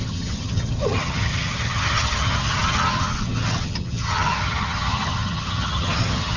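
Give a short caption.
Steel Fresno trowel blade sliding back and forth over fresh, wet concrete, a soft steady scraping swish.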